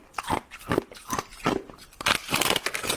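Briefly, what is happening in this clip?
Close-miked crunching of ice being bitten and chewed, a rapid run of crisp crunches.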